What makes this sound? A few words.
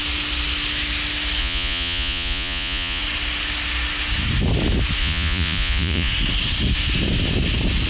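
machinery hiss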